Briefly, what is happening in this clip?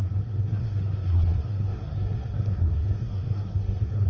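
Steady low rumble of hurricane wind and rain buffeting a car, heard from inside the cabin, with the windshield wipers sweeping in a faint even repeat.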